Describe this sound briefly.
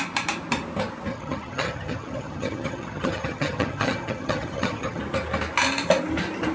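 Hoverboard kart with brushless hub motors on 1000-watt speed controllers, driving over a tiled floor: a low motor whine that bends up and down in pitch as it speeds up and turns, over a steady run of rapid clicks and rattles from the rolling kart.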